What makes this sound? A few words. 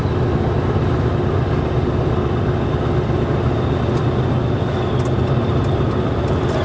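truck engine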